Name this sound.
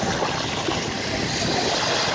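ocean waves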